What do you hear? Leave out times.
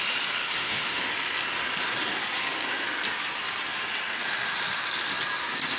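H0 model train running on its track.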